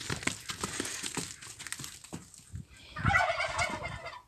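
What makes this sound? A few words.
turkey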